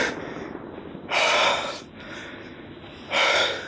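A young man breathing hard: two loud, sharp breaths about two seconds apart, each about half a second long.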